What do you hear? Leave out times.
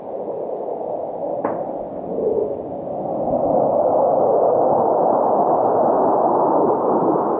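Jet noise from a low-flying formation of Blue Angels F/A-18 Super Hornets, a rushing sound that builds from faint to loud as the jets approach.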